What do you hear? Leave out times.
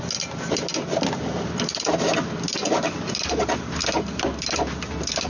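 Ratchet wrench clicking in short runs as the handle is swung back and forth, running a rear brake caliper bracket bolt in to seat it before torquing.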